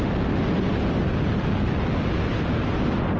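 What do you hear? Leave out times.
Aprilia RS660's parallel-twin engine at speed on a race track, mixed with heavy wind rush over the microphone. The engine note rises several times as the bike accelerates out of corners, with short drops in between when the rider brakes and shifts.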